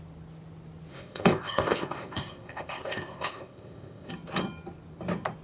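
Electrical staples and other small metal hardware clinking and rattling in a metal tin as a hand picks through them: a run of light clinks with brief ringing, starting about a second in.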